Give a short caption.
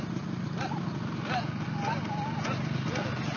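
Yamaha RXZ135 two-stroke single-cylinder motorcycle engine running at low revs as the bike rolls down concrete stairs, growing steadily louder as it comes closer.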